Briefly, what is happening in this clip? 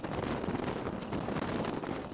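Racing kart engine running at speed, heard from onboard the kart and largely covered by heavy wind buffeting on the microphone.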